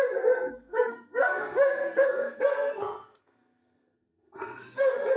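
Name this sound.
dog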